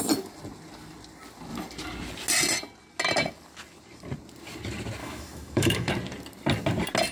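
Metal cookware being handled: an aluminium pot, its lid, a metal spoon and a wire grill basket clanking and clinking against each other and the wooden table. It comes as a string of separate sharp knocks, with one long loud clatter about two and a half seconds in and several more knocks in the second half.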